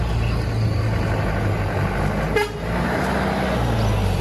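Tanker truck's diesel engine running low and heavy as the truck drives close past, with a motor scooter going by at the start. A brief horn toot sounds about two and a half seconds in.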